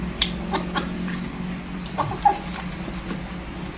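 Baby macaque eating a longan: scattered soft mouth clicks and smacks, with a short squeak about two and a half seconds in.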